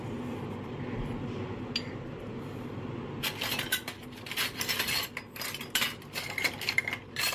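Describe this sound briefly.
Miniature stainless-steel toy cups and bowls clinking and tapping as they are handled and set down on a concrete floor.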